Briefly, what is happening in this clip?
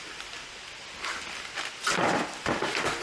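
Cardboard box and packaging being handled and torn while parts are unpacked, heard as irregular rustles and knocks.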